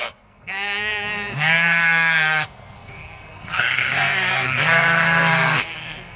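Sheep bleating: four long bleats, about a second each, coming in two pairs with a short pause between the pairs.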